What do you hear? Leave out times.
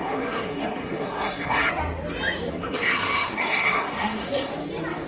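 Chatter and children's voices in a large hall.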